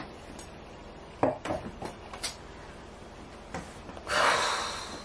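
A few light knocks and handling noises, then a short breathy hiss about four seconds in.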